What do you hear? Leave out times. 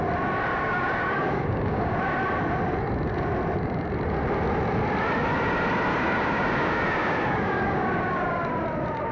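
Sky Surfer RC plane's electric motor and propeller whining steadily, heard from a camera on board, over a rush of wind.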